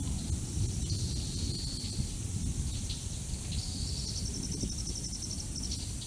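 Insects chirping in short high trills, one of them a fast, evenly pulsing trill in the middle, over a steady low rumbling noise.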